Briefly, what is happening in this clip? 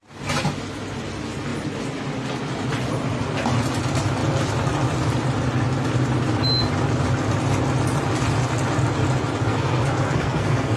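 Steady low hum with a hiss in a kitchen while greens cook in an open pot on a gas stove.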